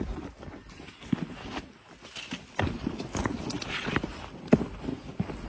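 Footsteps on a wooden boardwalk: faint, uneven knocks of shoes on weathered planks during a downhill walk.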